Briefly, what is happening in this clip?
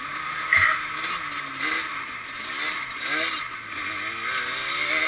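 Dirt bike engine revving up and down as the bike is ridden over a dirt track, its pitch rising and dropping again and again.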